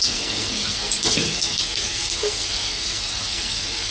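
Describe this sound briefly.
Peas pakoda fritters deep-frying in hot oil in a steel kadai, sizzling steadily, with scattered short clinks of a wire spider strainer against the pan.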